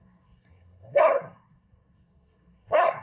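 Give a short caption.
Dog barking.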